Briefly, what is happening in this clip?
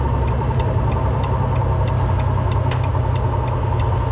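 Semi-truck's diesel engine running steadily, heard from inside the cab while the truck descends a steep grade without its brakes, the engine holding it back.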